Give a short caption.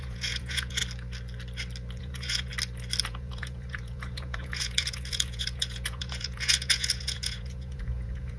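A cat crunching dry kibble in clusters of short, crisp crunches with pauses between, over a steady low hum.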